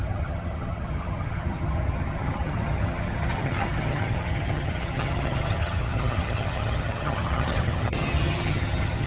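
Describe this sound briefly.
Diesel engines of articulated lorries pulling semi-trailers, driving slowly past one after another. The low engine sound swells and fades as each truck passes.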